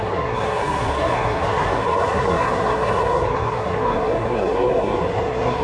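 Dubai Metro electric train running along its elevated track, heard from inside the carriage: a steady rumble with a faint, even whine.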